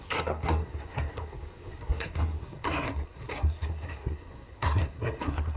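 Rubber door seal of a washing machine being worked free of the front panel by hand: irregular scuffs and knocks with dull thuds, the sharpest just before the end.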